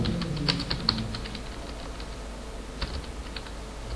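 Typing on a computer keyboard: a quick run of keystrokes in the first second and a half, then a few scattered single keys.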